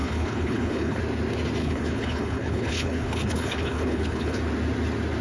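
Steady low background hum, with a few faint clicks and rustles about three seconds in as fingers handle DVD discs in their plastic case.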